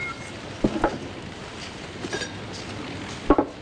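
Glass beer bottles and glasses being set down and knocked together on a table. A short glassy ring sounds at the start, then a couple of sharp clinks come about a second in and another near the end.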